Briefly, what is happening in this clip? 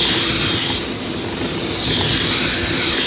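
Dryer vent cleaning equipment running.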